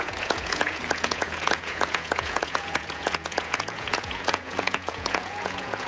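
Football supporters in the stand applauding the players, with many loud, sharp hand claps close by over the wider crowd's clapping.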